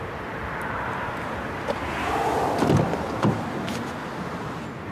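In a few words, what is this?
car door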